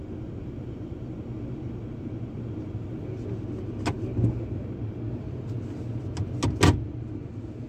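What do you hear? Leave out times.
Inside a pickup truck's cab as it moves into a tunnel car wash: a steady low hum from the idling truck and the wash equipment, broken by a few sharp clicks and knocks.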